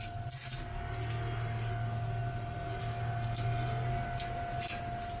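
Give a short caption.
Dry, papery garlic skins crackling and rustling as cloves are peeled by hand, in scattered small crackles.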